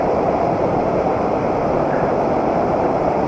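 Steady rushing of a fast-flowing river, with white water spilling over a low weir.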